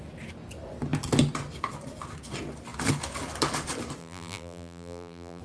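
A run of small clicks and taps from hands handling craft pieces and a small tool on a cutting mat, busiest from about one to four seconds in.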